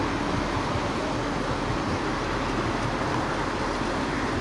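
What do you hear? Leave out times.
1945 GMC DUKW amphibious truck's straight-six engine running steadily as it cruises afloat, a continuous drone mixed with the wash of its wake.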